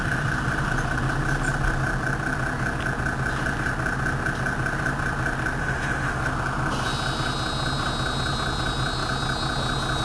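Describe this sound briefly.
Mercedes-Benz Citaro city bus's engine idling steadily while the bus stands at a stop.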